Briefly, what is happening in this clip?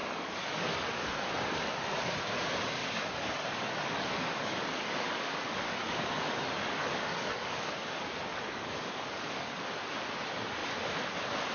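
Small ocean waves breaking and washing up a sandy beach: a continuous rush of surf that swells and eases gently.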